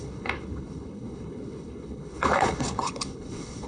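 Handling of 3D-printed plastic parts during assembly of a hat fan: a few sharp clicks and knocks about two and a half seconds in, with a couple of lighter clicks after, over faint room noise.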